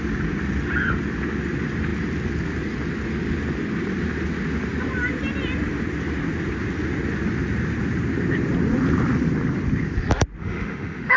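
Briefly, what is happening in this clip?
Water rushing down an enclosed fibreglass water-slide tube with the steady rumble of riders sliding through it, and a few faint squeals.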